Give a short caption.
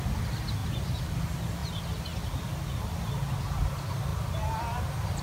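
Steady low rumble with faint, scattered bird chirps.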